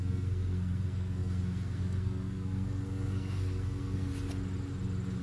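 A motor running steadily with a low, even hum, with a couple of faint ticks in the middle.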